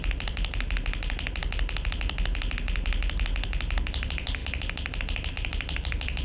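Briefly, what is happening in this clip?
Fast, continuous typing on a Tester68 mechanical keyboard with linear switches lubed with Krytox 205g0, a dense run of key strikes.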